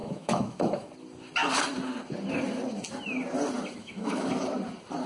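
Cavalier King Charles Spaniel puppies growling in play, a steady grumbling that starts about a second in and carries on, with a couple of short high squeaks. Before it, a few sharp knocks and rustles.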